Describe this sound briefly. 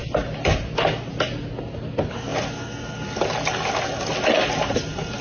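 Plastic toy dishes clattering and knocking against each other and against a plastic toy sink as a monkey handles them.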